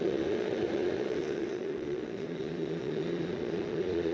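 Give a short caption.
Road traffic passing.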